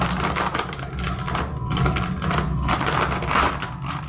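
Scissors cutting open a plastic snack packet: a rapid run of small snips and clicks as the blades work through the packaging.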